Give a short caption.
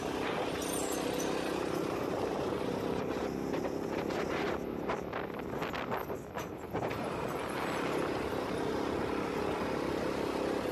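ATV engine running on a rough dirt trail, mixed with a dense noisy rush.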